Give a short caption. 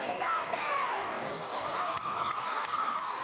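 Echoing gym sound of a basketball game: several voices yelling and shouting over crowd noise, with scattered sharp knocks such as a ball bouncing on the court.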